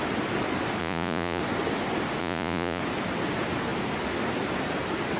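Waterfall: a steady, even rush of falling water, with no swells or breaks.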